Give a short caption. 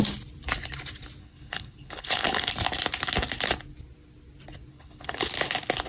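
Plastic sachet crinkling and rustling in bursts as it is torn and squeezed to empty red granules into a jug of water.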